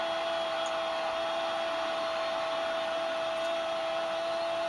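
A football commentator's long held "gooool" goal cry, sustained on one steady pitch and starting to fall away at the very end, over steady crowd noise, heard through a TV speaker.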